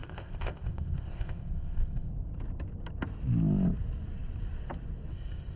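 Wind rumbling on the microphone, with scattered small crinkles and clicks of a paper food wrapper being handled while a wrap is eaten. About three and a half seconds in, a brief low hum, like a person's closed-mouth "mm".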